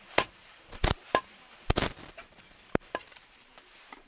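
A large knife chopping raw chicken on a round wooden block: about half a dozen sharp, irregularly spaced chops, the blade striking through the meat into the wood, bunched in the first three seconds or so.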